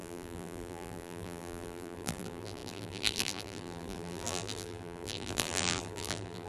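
Clear protective plastic film being peeled off the glossy edge of a flat-pack TV stand: crackling, crinkling rips that come in spurts, loudest about three seconds in and again around six seconds.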